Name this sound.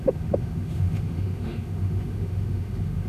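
chicken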